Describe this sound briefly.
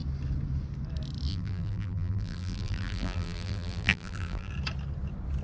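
Fishing rods and tackle being handled: scraping and light clicks.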